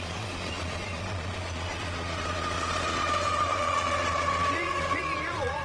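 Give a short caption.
Freight train cars rolling past on the rails: a steady rumble and clatter of wheels with faint squealing tones from the wheels.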